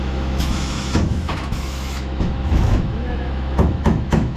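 Pneumatic huck gun setting Huck lockbolts in cab sheet metal: bursts of air hiss, then a quick run of sharp clicks and knocks near the end, over a steady low hum.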